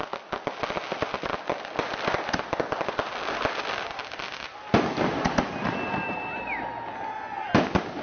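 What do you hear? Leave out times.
Aerial fireworks going off.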